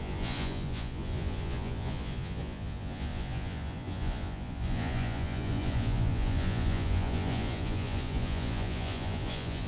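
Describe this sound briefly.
Intermodal freight train cars, double-stack well cars and trailer flatcars, rolling past close by. The steel wheels give a steady heavy rumble on the rail, with clicks over the rail joints and a high wheel squeal that comes and goes.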